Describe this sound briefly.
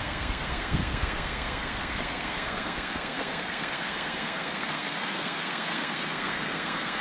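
Steady rush of a mountain creek, with wind buffeting the microphone.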